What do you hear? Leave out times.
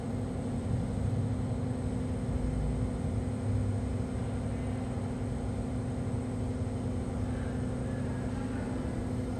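A steady, even machine hum with a low drone.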